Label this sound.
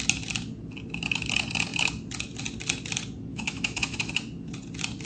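keyboard switches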